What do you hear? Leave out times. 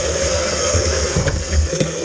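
Cable rocket log carriage running along its overhead steel cable on its pulleys: a steady rolling rumble with a high whine over it. The sound is the sign that the carriage is moving.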